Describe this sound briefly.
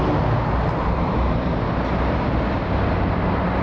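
Road traffic at a roundabout.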